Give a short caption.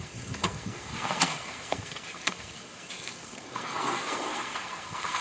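An African elephant drinking at a waterhole: water splashing and sloshing as it draws water up with its trunk.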